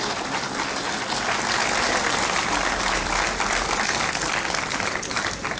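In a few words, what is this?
audience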